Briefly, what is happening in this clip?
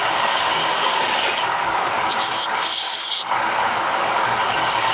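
Hole saw in a large drill press cutting slowly through 1-inch-thick steel flat bar.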